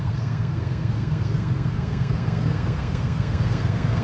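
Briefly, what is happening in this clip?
Low, steady engine rumble of a motor vehicle, growing gradually louder as it draws near.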